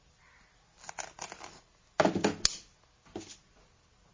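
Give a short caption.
A plastic-wrapped cardboard parcel being handled: the film crinkles and the box scuffs and knocks.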